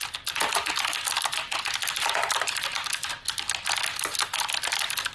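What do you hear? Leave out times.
Rapid, continuous typing on a Qwerkywriter typewriter-style mechanical keyboard with round keycaps.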